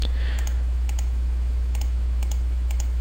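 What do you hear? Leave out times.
Computer mouse buttons clicking, several short sharp clicks, some in quick pairs, over a steady low electrical hum.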